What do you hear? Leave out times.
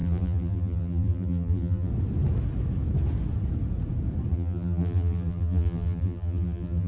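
Jet airliner's engines at takeoff power heard from inside the cabin: a loud, steady low rumble, with a few faint knocks through it.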